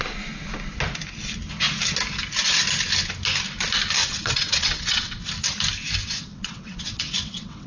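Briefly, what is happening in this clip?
Steel tape measure being pulled out and handled along a bamboo cane.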